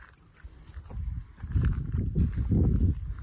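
Wind buffeting the microphone: a low, uneven rumble that rises about one and a half seconds in and comes and goes in gusts, over a hiker's footsteps on a rocky trail.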